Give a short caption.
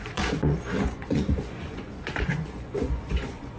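Hard plastic knocks and clicks from a collapsible portable washing machine being pressed and pulled open by hand, a handful of sharp taps at irregular intervals.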